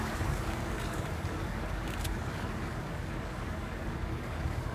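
Boat engine running with a steady low hum, under a wash of water and wind noise.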